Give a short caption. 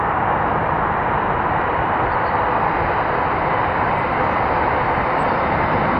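Boeing 787-9 Dreamliner's Rolls-Royce Trent 1000 jet engines at taxi power, a steady roar that slowly grows louder.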